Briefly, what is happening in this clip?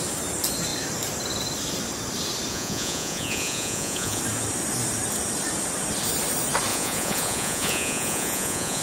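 Outdoor ambience of a steady, high-pitched insect drone, with a few faint, short falling calls over it.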